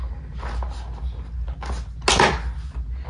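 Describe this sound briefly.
Clear PVC plastic bag around a CD album crinkling and rustling as it is handled and opened.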